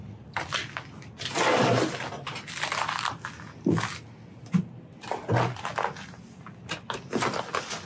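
Footsteps crunching and scraping over burnt debris and charred clutter, with a few sharp knocks of objects being stepped on or brushed against.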